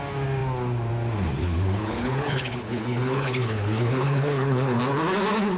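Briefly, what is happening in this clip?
Rally car engines revving hard, the note climbing and dropping again and again as the cars accelerate and brake to warm their tyres and brakes.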